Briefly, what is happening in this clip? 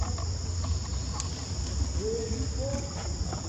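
Steady high-pitched drone of forest insects.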